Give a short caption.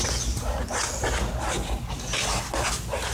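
Muffled, scratchy rustling of hair rubbing against the microphone inside a costume helmet.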